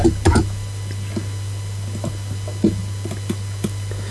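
A few faint clicks from working a computer as code is edited, the loudest about three seconds in, over a steady low electrical hum.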